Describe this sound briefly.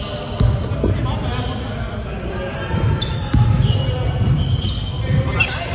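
Basketball game in a gym: a ball bouncing on the hardwood court, sneakers squeaking now and then, and players calling out to each other, all echoing in a large hall.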